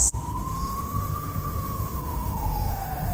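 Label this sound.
tone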